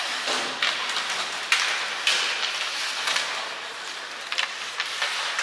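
Ice hockey play: skate blades scraping and carving on the ice, with sharp clacks of sticks on the puck and ice, the loudest about one and a half seconds in and a quick run of clicks near the end.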